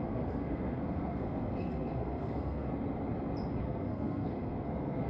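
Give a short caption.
Elizabeth line Class 345 train running, heard from inside the carriage: a steady rumble with a constant hum.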